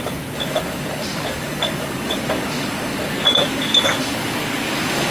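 A clear jar lying on its side clinks and knocks against concrete as a cat noses and paws at it to get a treat out. The knocks are short and scattered, with the loudest few about three to three and a half seconds in.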